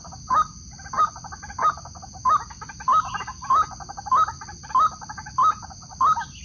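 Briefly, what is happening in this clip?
White-breasted waterhen (ruak-ruak) call, most likely a recording played through a small speaker as a trapping lure.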